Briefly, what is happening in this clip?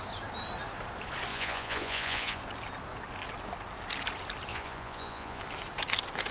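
Water splashing several times as a hooked sheepshead thrashes at the surface by the feet of a wading angler.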